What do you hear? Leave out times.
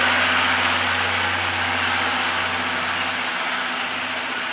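Passenger coaches of a steam-hauled train rolling slowly past.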